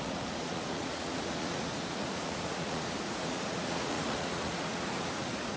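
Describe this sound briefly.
Ocean surf: waves breaking and washing up a sandy beach, a steady rushing hiss that swells a little louder now and then.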